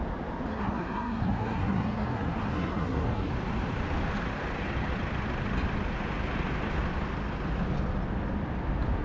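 Road traffic noise heard from a moving bicycle on a city street, with gusty wind rumble on the microphone; a vehicle's hiss swells through the middle and fades.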